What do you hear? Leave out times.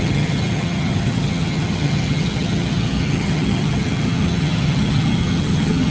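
Boat engine running steadily, a low, even drone with a hiss above it and no change in speed.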